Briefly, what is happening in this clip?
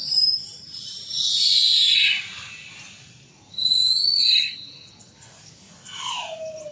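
Infant macaque crying.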